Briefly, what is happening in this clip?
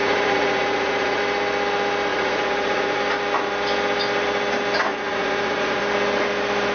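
A fire engine's motor running steadily.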